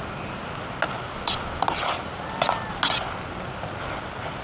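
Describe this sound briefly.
A spoon clinking and scraping against a small metal camping pot as a chicken and tomato stew is stirred: a dozen or so sharp clinks at irregular intervals.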